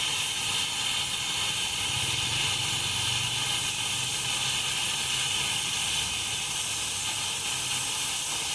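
Electric welding arc running steadily on a thick 12 mm plate, a constant loud hiss with a faint steady whine and hum. It cuts off sharply near the end.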